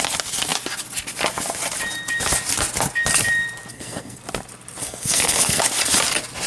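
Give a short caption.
A polystyrene foam packing case being opened and handled: foam rubbing and scraping, paper crinkling, and irregular clicks and knocks.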